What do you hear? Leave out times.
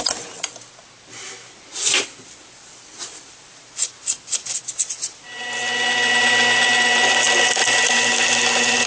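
Small metal lathe: scattered light clicks and a quick run of sharp metal clicks and knocks while a screw is threaded in the chuck.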